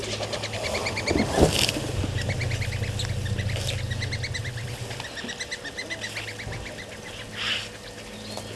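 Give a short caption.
Birds calling.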